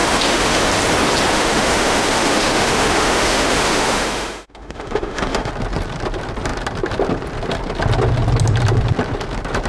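Steady heavy rain that cuts off suddenly about four and a half seconds in. Fainter rain with scattered drops and crackles follows, with a short low rumble about eight seconds in.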